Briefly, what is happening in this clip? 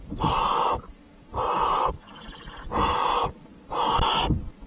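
Barn owl chicks begging for food.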